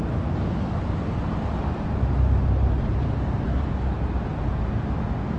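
Steady rumble of car traffic on the road below, mixed with wind on the microphone that swells briefly near the middle.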